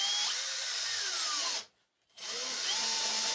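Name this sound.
cordless drill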